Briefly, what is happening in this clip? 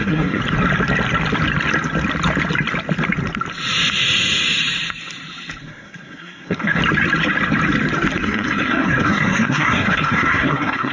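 Scuba diver breathing through a regulator underwater: short hissing inhalations alternating with longer bubbling, gurgling exhalations, several breath cycles over the stretch.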